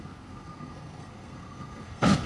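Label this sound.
car crash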